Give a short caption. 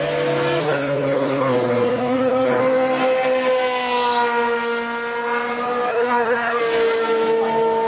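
Súper TC2000 touring cars passing one after another at racing speed, their engine notes rising and falling as they approach, change gear and go by. Several cars overlap at times.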